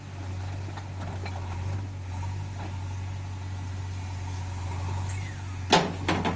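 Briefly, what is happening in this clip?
Diesel engine of a JCB 3DX backhoe loader running steadily.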